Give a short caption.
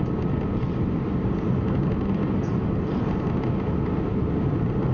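Passenger ferry's engines running at cruising speed: a steady low drone with a faint thin whine above it, under the rush of wind and water past the boat.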